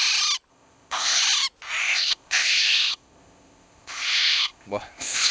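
Eurasian golden oriole held in the hand, giving harsh, rasping screeches about six times in quick succession, each under a second long. These are the distress calls of a handled bird.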